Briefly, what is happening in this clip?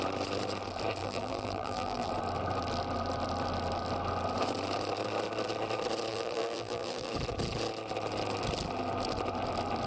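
Yamaha XJ6's 600 cc inline-four engine running on the move, its revs rising and falling again and again, over a steady rush of wind noise.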